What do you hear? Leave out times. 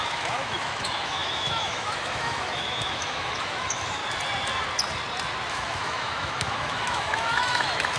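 Indoor volleyball played in a huge, echoing hall with many courts: balls are hit and bounce in sharp, scattered knocks over a steady hubbub of players' and spectators' voices.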